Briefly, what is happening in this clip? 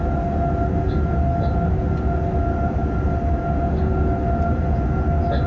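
Freight train running at steady speed, heard inside the locomotive cab: an even low rumble of wheels on rail with a constant hum of a few held tones.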